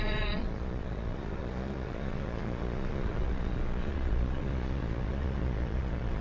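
Lorry's diesel engine running as the truck moves slowly, heard from inside the cab as a steady low drone that grows a little stronger about halfway through. A short vocal sound about half a second in.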